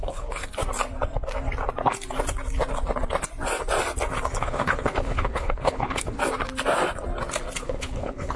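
Close-miked mukbang eating sounds: wet chewing and many small mouth clicks, with a slurp of spicy noodles around the middle.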